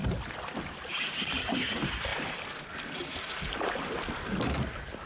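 Boat on a river being turned by its oarsman: water moving against the hull, with a few low knocks from the oars and hull.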